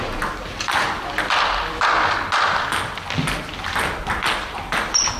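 Table tennis ball struck by bats and bouncing on the table during a rally: a run of sharp clicks, about two to three a second.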